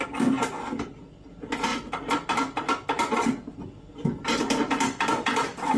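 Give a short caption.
Small metal clicks, taps and rattles of hand tools and screws as a replacement fan is fastened inside a gas boiler's casing. It comes in runs of quick ticking.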